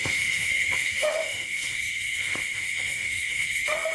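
Steady, high-pitched night chorus of crickets or other insects. A short, lower-pitched animal call sounds twice over it, about a second in and again near the end.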